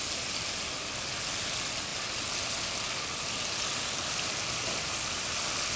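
Tapioca-flour-coated tofu pieces deep-frying in a wok of very hot oil: a steady, even sizzle.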